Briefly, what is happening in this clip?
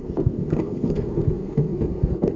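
Wind buffeting the microphone of a camera on a moving mountain bike, with frequent small knocks and rattles from the bike riding over rough trail.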